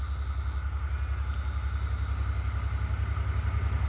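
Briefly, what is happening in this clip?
EMD-engined diesel locomotive hauling passenger carriages.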